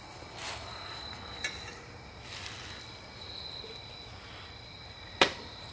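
Two sharp knocks about two-thirds of a second apart near the end: a katana striking the target on top of a wooden cutting stand and knocking its top spinning off. Faint steady cricket chirring underneath.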